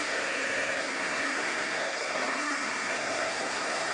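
Handheld craft heat gun blowing steadily, drying freshly applied paint on a wooden board.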